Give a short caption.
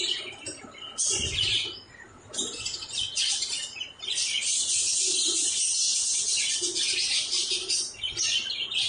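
Small birds chirping busily: a quick, dense stream of short high chirps with brief gaps.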